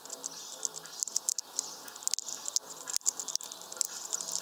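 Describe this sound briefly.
Hawfinch cracking and husking sunflower seeds in its heavy beak.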